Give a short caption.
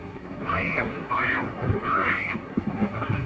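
Shrill animal screeches from an old film soundtrack.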